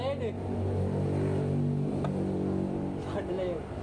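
An engine running steadily nearby, its pitch shifting a little about halfway, with a single short click about halfway.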